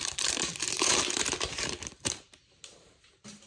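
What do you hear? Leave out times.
Silver foil wrapper of a Topps Chrome baseball card pack being torn open and crinkled by hand.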